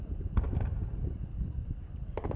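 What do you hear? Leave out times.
Aerial firework shells bursting.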